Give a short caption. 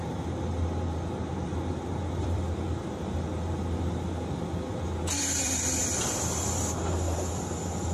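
Hiroshima Electric Railway 1900-series tram under way, heard from inside the car: a steady low hum over even rolling noise from wheels on rail.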